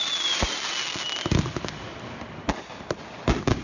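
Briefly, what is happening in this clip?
Consumer aerial fireworks going off: a rapid run of sharp bangs and crackling bursts.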